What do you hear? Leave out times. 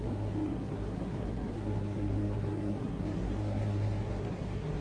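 Boat motor running steadily at low speed, a low even hum.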